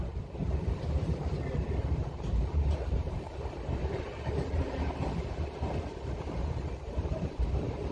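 Indian Railways long-distance express train running on the track: a steady rumble of the coaches' wheels on the rails.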